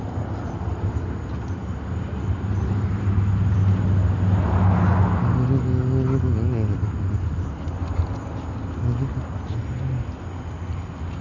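Night insects trilling in one steady, high, unbroken tone. A low hum swells through the middle and fades again.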